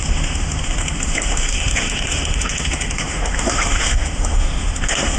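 Pond water splashing and lapping in many small irregular splashes as black swans dip their bills and koi gulp at the surface.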